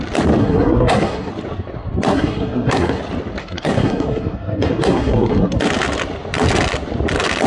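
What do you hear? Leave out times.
Aerial fireworks launching and bursting.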